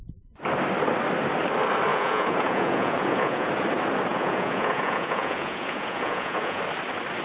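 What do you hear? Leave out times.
Rushing water and spray sweeping over the deck of an IMOCA 60 ocean-racing yacht driving fast through rough seas.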